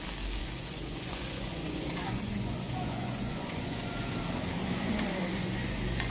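Sliced chilies, shallots and garlic sizzling steadily in hot oil in a wok, stirred and tossed with a metal spatula that scrapes the pan; the aromatics are being sautéed until wilted.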